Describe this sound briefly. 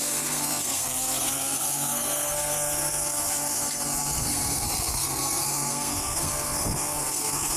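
Electric straw chopper (drobilka) with a 3 kW, 3000 rpm motor running, a steady whine with a high hiss as dry straw is fed in and shredded into chaff.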